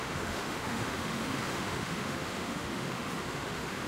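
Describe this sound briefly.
Steady rain falling: a dense, even hiss with faint scattered drop ticks.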